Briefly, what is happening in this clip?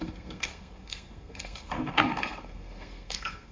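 Close-up chewing and biting of a rice-and-blood sausage whose casing is tough and hard.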